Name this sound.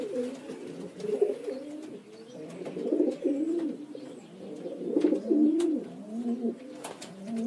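pigeon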